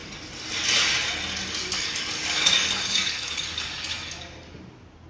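Wheeled steel stand rattling and clattering as it is rolled across a concrete workshop floor, for about three and a half seconds before it dies away.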